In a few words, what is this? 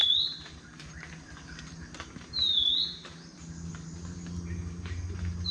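bird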